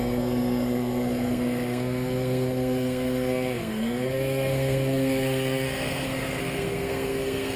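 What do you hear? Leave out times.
Distant paramotor engine and propeller droning steadily overhead.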